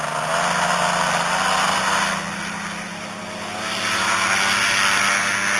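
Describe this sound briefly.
Paramotor engine and propeller running at high throttle for a powered-paraglider takeoff.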